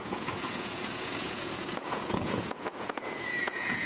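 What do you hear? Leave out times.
Fireworks display: rapid bangs of aerial shells over dense crackling stars and fountains.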